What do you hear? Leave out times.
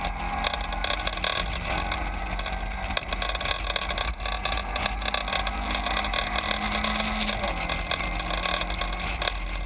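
Caterham 7 race car's engine heard from the open cockpit, its revs rising and falling several times through gear changes and bends, over a steady rush of wind and road noise.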